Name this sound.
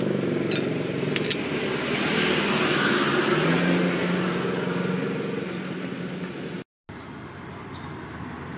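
sharpening stone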